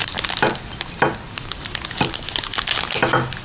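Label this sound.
packaging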